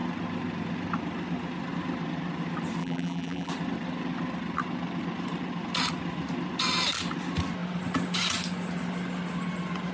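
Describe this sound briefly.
Hands working on an electric motor's terminal box.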